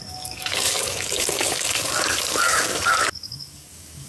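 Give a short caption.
Hot oil sizzling and dripping from a slotted ladle of freshly fried meatballs, with crows cawing.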